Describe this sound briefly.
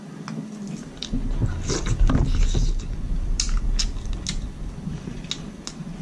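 Close-miked eating sounds: shrimp in sauce being peeled by hand and chewed.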